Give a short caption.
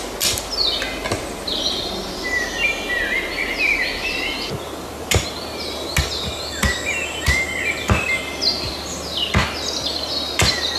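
An axe chopping wood on a stump.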